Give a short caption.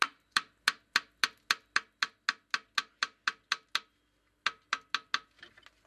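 A hand tool working on the truck's wheel hub.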